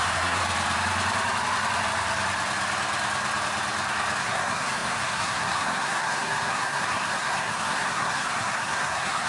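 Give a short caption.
2018 Yamaha Bolt's air-cooled 942 cc V-twin idling steadily, just after being started.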